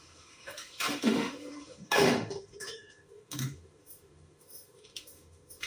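A steel lid set down on an aluminium cooking pot on a gas stove: a few metallic clanks and clinks, the loudest and most ringing about two seconds in, followed by faint small ticks.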